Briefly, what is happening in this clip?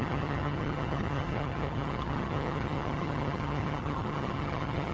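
Concrete mixer truck's diesel engine running, a steady loud rumble with a low hum.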